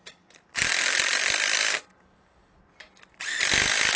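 Cordless impact driver with a deep socket, run in two bursts, the first about a second long and the second near the end slightly shorter. It is driving nuts down on the bumper-pad bolts until the rubber pads compress.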